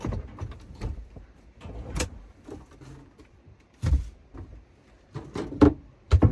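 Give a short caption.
Irregular knocks, clunks and rattles of camping gear being handled and set down inside a camper van.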